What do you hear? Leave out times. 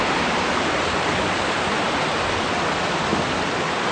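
Underground river in a cave, a steady rush of flowing water.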